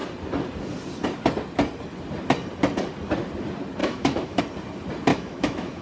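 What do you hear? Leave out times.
Nankai 2000 series electric train pulling out and passing close by, its wheels clacking, mostly in pairs, over rail joints and points. Over a steady rumble.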